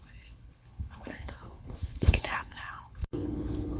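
Soft whispered speech, murmured too quietly for words to be made out. About three seconds in it cuts off abruptly and a steady low hum takes over.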